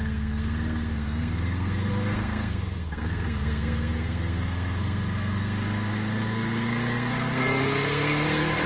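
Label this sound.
car engine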